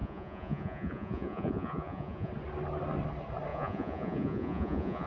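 A low, steady aircraft engine drone, with wind rumbling on the microphone.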